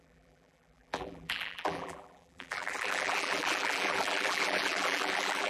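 Snooker cue and balls clicking as a plant is played, a few sharp knocks about a second in, followed by the arena crowd applauding steadily once the red is potted.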